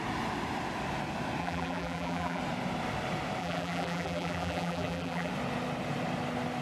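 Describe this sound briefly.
John Deere 850K crawler dozer's diesel engine running steadily under load while the blade pushes sand and dirt, with the steel tracks clattering.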